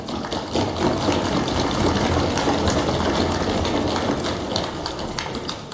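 Applause from the assembly members right after the oath, a dense patter that swells during the first second, holds, and fades near the end.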